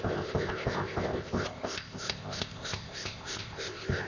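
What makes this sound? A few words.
hammer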